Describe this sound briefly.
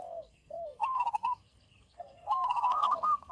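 Zebra doves (perkutut) cooing, one rolling, bubbling phrase after another with short pauses between, the calls overlapping in places.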